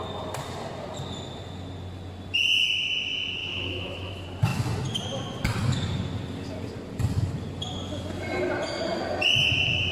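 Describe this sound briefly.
Volleyball being played in a large echoing hall: sharp slaps of the ball being hit and striking the floor, with a few short, high, steady squeals.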